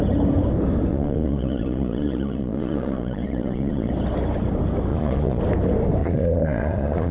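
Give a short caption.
Sea surf washing among breakwater tetrapods, with wind noise on the microphone, a steady rush.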